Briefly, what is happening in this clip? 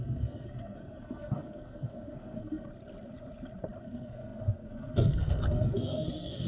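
Underwater sound of a diver breathing through a regulator on hose-fed air.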